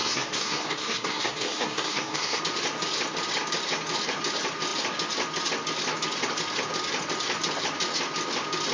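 Automatic incense-stick making machine with a bamboo-stick auto feeder running: a fast, even clatter of mechanical clicks over a steady high whine, with one louder knock near the end.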